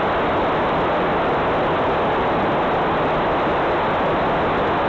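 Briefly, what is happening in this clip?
Loud, steady rush of airflow and motor noise on the onboard microphone of a radio-controlled Piper L-4 Grasshopper model in cruising flight, with a faint low hum from the motor and propeller that comes and goes.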